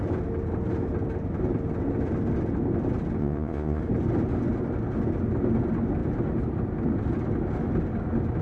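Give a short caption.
SNCF BB 67400-series diesel locomotive running steadily, heard from inside the cab with wheel and rail noise.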